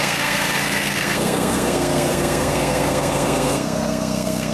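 Small petrol engine of a pressure washer running steadily, with the water jet hissing as it sprays mud off a cyclocross bike for about the first second and a half. After that the engine keeps running, shifting in level twice.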